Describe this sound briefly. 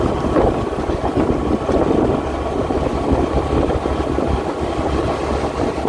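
The engine of a moving road vehicle runs steadily at an even cruise, mixed with road and wind noise and a faint steady whine.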